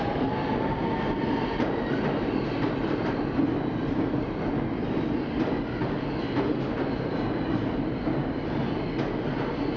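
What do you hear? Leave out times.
New York subway train, a Kawasaki R160B with Siemens AC propulsion, pulling out of an underground station.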